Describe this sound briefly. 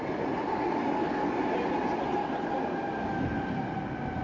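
Trams running along street track toward the listener.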